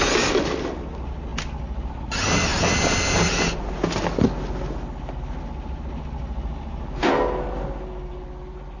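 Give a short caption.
DeWalt power drill running at full speed with a steady whine.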